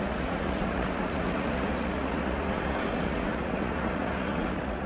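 Diesel engine of a ChME3T shunting locomotive running at a distance, a steady low hum under outdoor noise.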